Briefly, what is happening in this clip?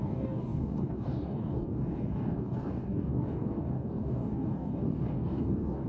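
Steady cabin noise of an Airbus A330-300 in flight: a dense, even low rumble of engines and airflow heard inside the cabin.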